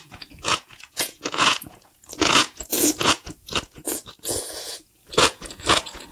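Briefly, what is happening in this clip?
Close-miked chewing of enoki mushrooms in a spicy sauce: a fast run of short, wet, crunchy chews.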